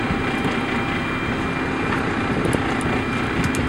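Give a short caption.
Steady low rumble of wind and boat noise on an open boat at sea, with a few faint clicks.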